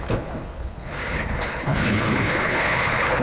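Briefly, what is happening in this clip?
Reach truck's hydraulics lowering a pallet onto a rack beam.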